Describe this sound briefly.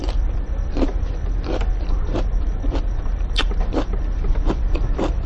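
A person chewing a mouthful of food close to the microphone.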